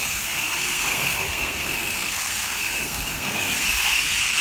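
Water jet from a hand-held spray nozzle on a hose, hissing steadily as it sprays against a car's doors and wheel, with a high whine running through it.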